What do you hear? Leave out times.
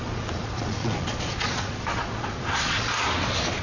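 A hardback picture book's paper page being turned by hand: several soft rustles and a flick.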